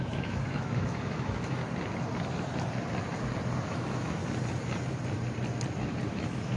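Steady low rumble of street traffic and vehicle engines, with wind buffeting the microphone.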